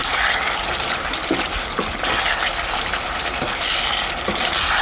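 Thick curry gravy sizzling in a kadai as a spatula stirs it around chicken meatballs, with a few short knocks of the spatula against the pan.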